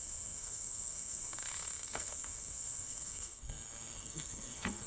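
Insects droning at a steady high pitch in the riverside forest. About three and a half seconds in there is a brief thump, after which the drone goes on in short pulses.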